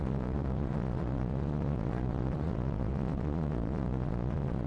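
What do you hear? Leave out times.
Jet airliner's engines at takeoff thrust, heard inside the cabin during the takeoff roll.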